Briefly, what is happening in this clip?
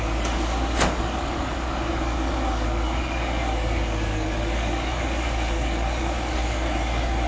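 Heavy diesel earthmoving machinery, an excavator loading a dump truck, running steadily.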